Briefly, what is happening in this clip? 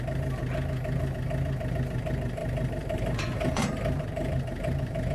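Compact excavator's diesel engine running steadily.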